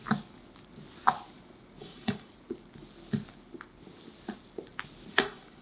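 Spatula folding flour into whipped egg foam for a sponge-cake batter in a glass bowl: soft squishing of the batter, with short sharp knocks of the spatula against the glass at irregular spacing, the loudest roughly a second apart.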